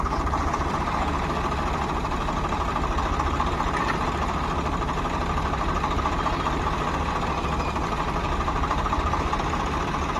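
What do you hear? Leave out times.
Diesel tractor engine idling steadily with a knocking clatter, with a few sharp ticks now and then.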